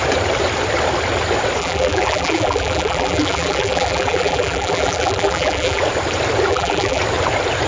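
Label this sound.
ambience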